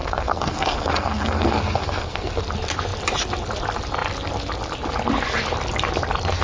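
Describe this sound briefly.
Papaya and tangra fish curry boiling in a pan, with many small irregular bubbling pops over a steady low hum.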